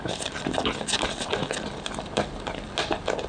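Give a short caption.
Silicone spatula stirring thickened custard cream in a saucepan: wet, sticky squishing and clicking against the pot in two busy stretches.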